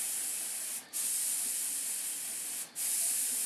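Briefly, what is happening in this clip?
Airbrush spraying paint: a steady hiss of air and paint from the nozzle, cut off and restarted as the trigger is released and pressed again.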